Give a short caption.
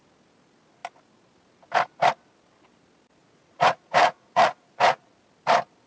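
Domestic sewing machine run in short bursts of a few stitches at a time while stitching picot elastic. A click comes first.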